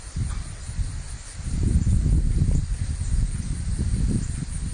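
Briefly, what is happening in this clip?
Loud, irregular low rumbling of wind buffeting the microphone, over an insect's high, steady, rapidly pulsing chirr.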